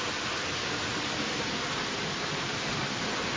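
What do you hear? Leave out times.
Waterfall pouring over a rock bluff.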